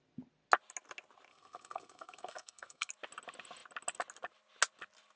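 Hex driver and small screws clicking and ticking against an RC truck's aluminium chassis plate as parts are fastened, with a few sharper clicks among many light ticks.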